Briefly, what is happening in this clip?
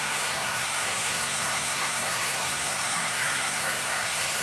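Firman H07552 dual-fuel generator's single-cylinder engine running steadily on propane.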